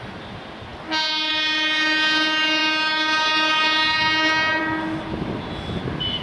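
Electric multiple-unit (EMU) local train sounding one long, steady horn blast that starts about half a second in and lasts nearly four seconds before dying away, leaving the lower noise of the train.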